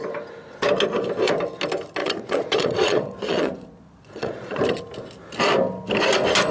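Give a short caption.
Log being adjusted by hand on a band sawmill bed: irregular bursts of metal clicking and ratcheting mixed with wood scraping and rubbing, with short pauses between.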